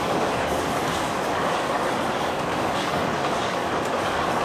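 A CNR Changchun DKZ16 subway train running steadily through a tunnel, heard from inside the car: an even, loud noise of wheels on rail and tunnel echo, with a few faint ticks.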